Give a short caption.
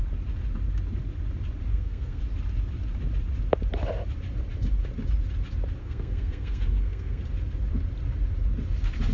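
A Range Rover on the move, heard from inside the cabin: a steady low rumble of road and engine noise.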